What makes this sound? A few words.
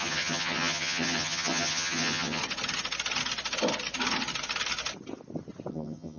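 engine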